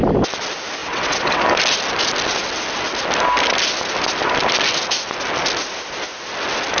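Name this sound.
wind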